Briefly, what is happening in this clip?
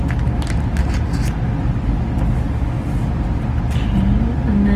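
Photocards and plastic binder sleeves being handled: light clicks, taps and rustles scattered throughout, over a steady low background rumble.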